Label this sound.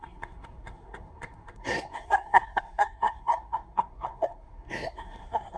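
laughter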